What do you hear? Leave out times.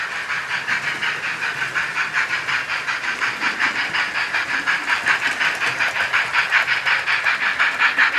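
OO gauge model trains running on the layout's track.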